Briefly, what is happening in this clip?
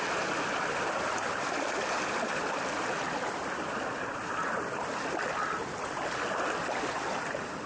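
Ocean waves breaking and washing up a shore.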